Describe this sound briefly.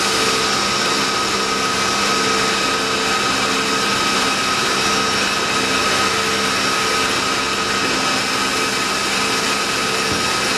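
Nakamura-Tome NTJ-100 CNC lathe cutting a part: a steady machine whine over the hiss of flooding coolant, with no pauses.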